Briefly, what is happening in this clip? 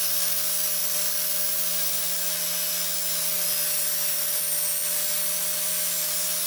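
Angle grinder with a flap sanding disc running steadily with a constant whine, grinding down the edge of a painted metal motorcycle chain guard with a harsh sanding hiss.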